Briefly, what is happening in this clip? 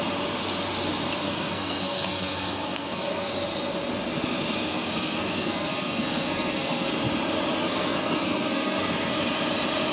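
Tata Hitachi hydraulic excavator's diesel engine running under load with a steady whine while it digs and swings to load coal into a truck.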